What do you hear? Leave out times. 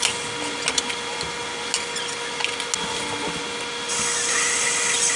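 Chef's knife chopping on a wooden cutting board.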